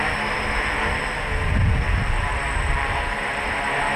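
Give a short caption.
Three electric motors and propellers of a 3D-printed tricopter in flight, a steady buzzing hum that holds pitch.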